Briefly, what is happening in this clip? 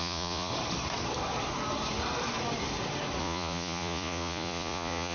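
Steady rushing background din of a street-side noodle stall.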